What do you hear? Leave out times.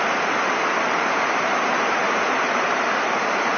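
Steady rain hitting a roof, an even, unbroken hiss of drops with no single hits standing out.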